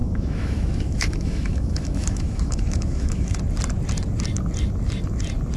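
Spinning reel being cranked during a lure retrieve, ticking lightly about four times a second from about one and a half seconds in, over a steady low rumble.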